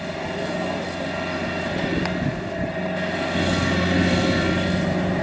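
Tracked rice combine harvester's diesel engine running steadily as the machine drives over the field, a low even drone with clattering machinery noise on top. It grows a little louder about halfway through as the machine comes closer.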